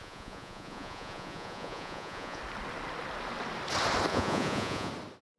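Sea surf washing steadily, building gradually, with a louder surge about three and a half seconds in; it cuts off suddenly near the end.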